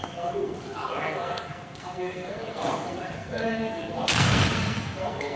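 Badminton play in a large, echoing indoor hall: players' voices and court noise throughout, with one loud hit or thud about four and a half seconds in.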